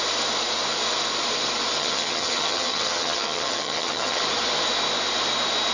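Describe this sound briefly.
A power-tool motor running steadily.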